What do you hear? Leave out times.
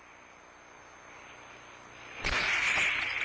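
Hissy, noisy field recordings presented as a sasquatch vocalization.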